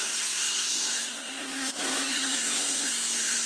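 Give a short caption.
Steel knife blades being ground on a bench grinder's abrasive wheel.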